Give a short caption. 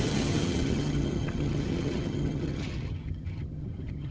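Wind rushing over an action camera's microphone on a selfie stick in flight under a tandem paraglider.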